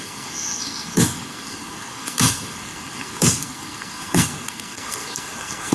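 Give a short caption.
Wood being chopped with a blade.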